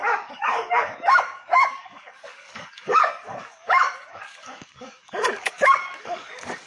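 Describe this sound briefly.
Dogs barking during rough play.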